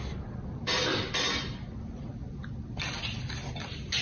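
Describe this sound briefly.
Drawing tools being handled and set down on a tabletop: a few sharp clicks and clatters.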